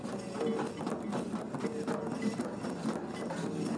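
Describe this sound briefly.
Folk drums, a stick-beaten barrel drum and shoulder-slung hand drums, played in a fast, dense rhythm, with short held notes now and then.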